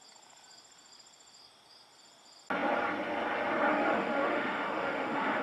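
Crickets chirring quietly. About three seconds in, a helicopter flying overhead comes in suddenly with a loud, steady rotor noise, and it cuts off abruptly near the end.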